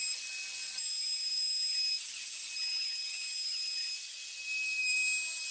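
Handheld electric router running at full speed as it is guided along the curved edge of a walnut frame, cutting the wood: a steady high whine over a hiss.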